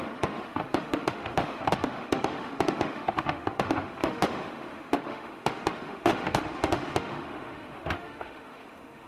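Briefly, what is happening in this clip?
Fireworks display.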